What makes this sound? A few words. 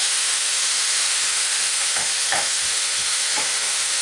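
frying pan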